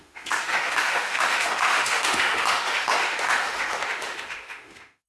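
Audience applauding at the end of a talk, starting about half a second in, fading and then cutting off suddenly near the end.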